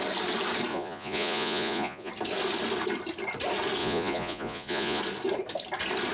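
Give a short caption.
Liquid, the hydrogen peroxide for a home de-skunking mix, poured from a bottle into a plastic tub already holding baking soda and detergent.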